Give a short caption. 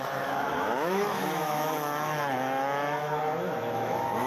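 Several two-stroke 115 cc racing motorcycle engines revving hard, their overlapping notes rising and falling in pitch as the bikes brake, corner and accelerate.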